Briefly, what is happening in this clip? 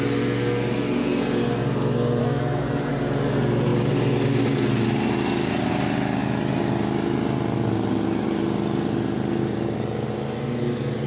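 A motor engine running steadily and loudly.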